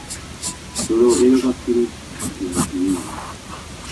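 A fine drawing tip scratching on paper in a series of short, quick strokes while an illustration is sketched, faint under a quiet voice.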